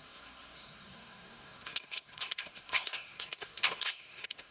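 Sharp metallic clicks and clinks in quick, irregular clusters, starting about two seconds in, from the steel hooks and tensioning hardware of a trampoline spring-test rig being handled.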